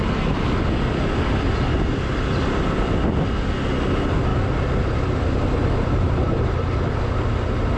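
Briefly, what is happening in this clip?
Motorcycle engine running steadily at riding speed, with wind noise on the microphone.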